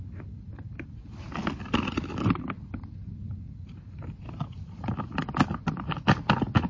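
Close crunching and crackling of someone moving about and handling gear among dry leaves, with a denser patch near one and a half seconds in and a quick run of sharp crackles in the second half.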